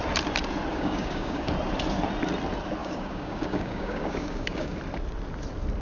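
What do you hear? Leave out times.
Electric mountain bike riding a rough dirt trail: steady tyre and wind noise with frequent clicks and rattles from the bike over bumps and stones.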